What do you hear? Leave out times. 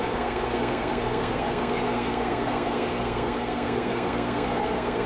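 Water heating in a kettle for hand-drip coffee: a steady hiss with a low hum, not yet at the boil.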